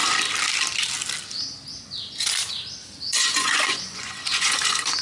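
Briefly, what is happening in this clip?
Water poured and splashing in a clay basin as crayfish are washed, in several long bursts.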